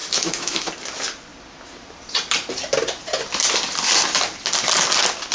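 Crinkling and rustling of a plastic bag of dry dog food being handled, in two spells of irregular crackles and clicks with a short quiet pause between.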